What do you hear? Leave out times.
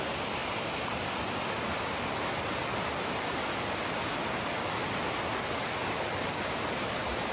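Creek water rushing and splashing as it pours over a rock ledge in a small cascade.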